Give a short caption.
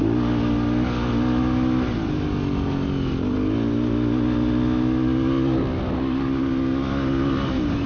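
Race quad's engine being ridden hard over rough desert ground, its pitch wavering with the throttle.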